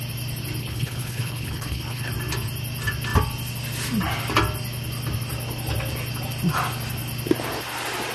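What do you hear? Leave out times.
Scattered knocks and clunks of a new muffler being handled and worked onto its rubber hanger mounts under a car.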